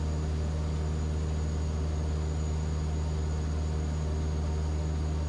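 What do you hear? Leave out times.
Steady drone of a Van's RV-7A's piston engine and propeller in flight, heard inside the cockpit, unchanging in pitch and level.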